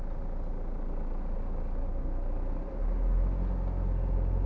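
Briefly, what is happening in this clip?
Car engine idling, a steady low hum heard from inside the cabin, with a few single clicks.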